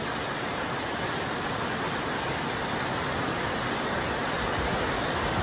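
Very heavy rain pouring down, a loud, steady hiss of noise with no letup.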